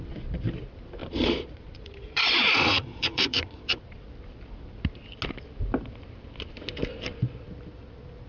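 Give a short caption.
Handling noise.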